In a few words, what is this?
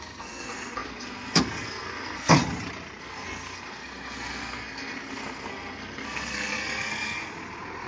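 concrete mixer truck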